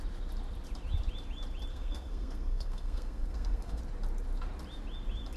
all the mornings of the ... - feb 16 2013 sat
16 February 2013, 09:24